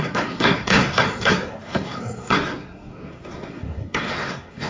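Kitchen knife chopping onion on a wooden cutting board: quick, even knocks about four a second that stop about a second in, one more single knock, then a few quieter scraping and rustling sounds.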